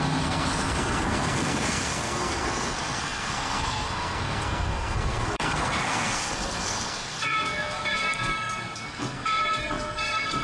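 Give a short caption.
A train running past.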